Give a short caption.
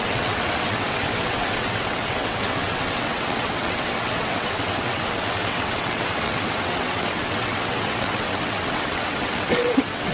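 Heavy rain falling steadily, an even, dense hiss.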